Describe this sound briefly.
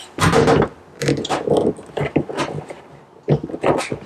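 Irregular rubbing, scraping and knocking of clear vinyl tubing being handled against the wall of a plastic trash can, with the can shifted and tipped over onto its side.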